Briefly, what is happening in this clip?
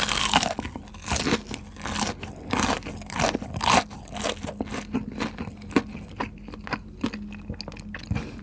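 Close-miked crunching and chewing of crispy boneless fried chicken.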